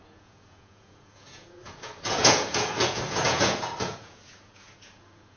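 Metal baking tray dragged out along the oven's side runners: a scraping, rattling run of metal on metal lasting about two seconds.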